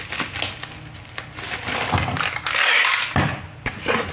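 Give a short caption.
Bubble wrap crinkling and rustling as it is handled and wrapped around a package, with several louder crackling bursts.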